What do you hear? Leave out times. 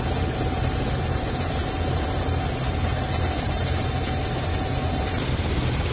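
Helicopter in flight: a steady drone of rotor and engine, heaviest in the low end.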